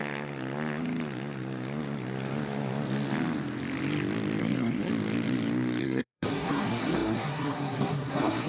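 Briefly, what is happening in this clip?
Enduro dirt bike engines revving hard on a dirt track, the pitch rising and falling quickly as the throttle is worked.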